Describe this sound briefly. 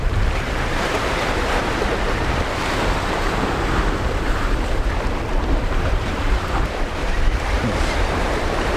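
Waves breaking and washing over a rock jetty, with wind buffeting the microphone in a heavy rumble.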